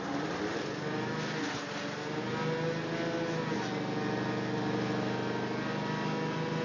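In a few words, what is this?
chopper engine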